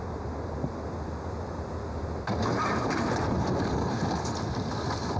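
Loud rush of floodwater with wind noise on the microphone; from about two seconds in it gets louder, with crunching and cracking as a motor boat and its pontoon are driven into a bridge and tip over.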